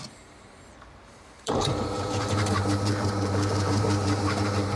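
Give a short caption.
Bowling ball spinner's electric motor running while a wet green Scotch-Brite pad scrubs the spinning ball.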